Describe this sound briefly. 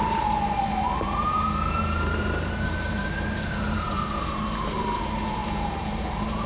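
Emergency vehicle siren, its pitch sliding up and down.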